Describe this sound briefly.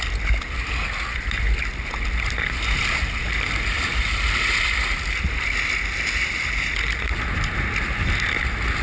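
Water splashing and hissing steadily along the hull of an Eddyline Raven sea kayak as it is paddled through choppy, wind-driven waves, with a few sharper splashes. Strong wind is buffeting the microphone as a steady low rumble.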